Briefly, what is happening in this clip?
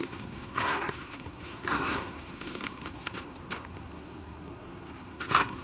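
Hands crumbling soaked red dirt blocks in a tub of water.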